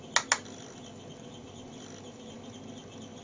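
Two quick light clicks a fraction of a second apart, as makeup tools are handled, over a faint steady background hum.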